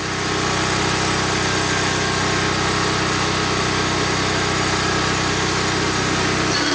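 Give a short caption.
Small Central Machinery 5-speed 8-inch bench drill press running with a steady motor hum while its bit is fed into a metal bar.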